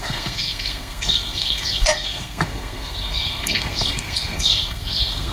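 Birds chirping over and over, with a single sharp click about one and a half seconds in and a few fainter ticks.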